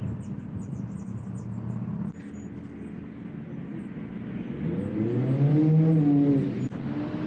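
Motor vehicle engine with a steady low rumble; a little past the middle its pitch rises and falls once, as it revs up and eases off.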